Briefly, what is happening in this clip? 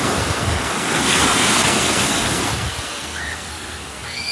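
Ocean surf washing steadily.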